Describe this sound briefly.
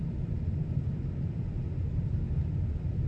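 A car driving on a snow-covered road, heard from inside the cabin: a steady low rumble of engine and tyre noise.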